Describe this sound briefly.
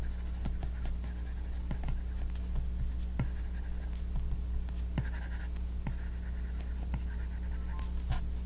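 Apple Pencil drawing on an iPad Pro's paper-texture screen protector: short, scratchy pencil-like strokes in bursts, with light taps of the plastic tip on the screen, over a steady low hum.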